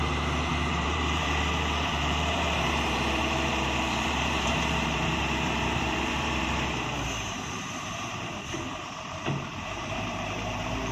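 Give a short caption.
Daewoo Solar 130 wheeled excavator's diesel engine running steadily as the machine works to free itself from soft dirt.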